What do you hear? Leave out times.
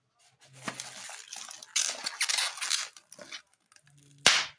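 Small latex balloons being popped by hand: several sharp single pops spread out.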